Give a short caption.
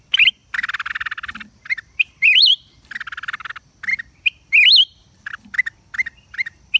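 Black-crested bulbul calling.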